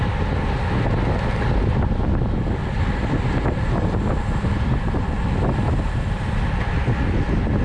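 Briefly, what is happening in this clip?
Steady wind rush buffeting a bike-mounted camera's microphone at racing speed, with road and tyre noise underneath.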